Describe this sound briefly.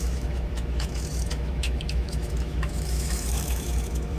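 Small plastic toy car pushed back and forth across a road play mat by hand: rattling clicks and stretches of scraping or whirring from its wheels.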